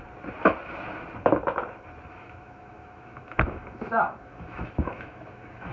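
Handling noise from a large cardboard box: a few knocks and rubs, with a sharper thump about three and a half seconds in.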